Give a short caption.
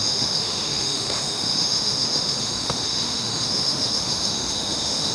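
A chorus of singing insects, crickets, trilling steadily in a high, finely pulsing drone. A few brief faint chirps sound above it.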